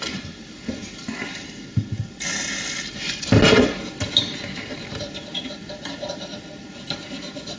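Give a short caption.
A cotton swab scrubbing flux residue off the bare pads of a desoldered EEPROM footprint on a circuit board: a soft, scratchy rubbing. There are three sharp knocks from handling.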